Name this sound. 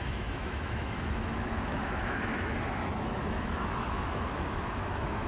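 freight train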